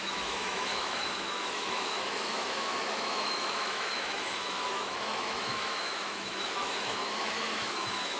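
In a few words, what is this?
hair dryer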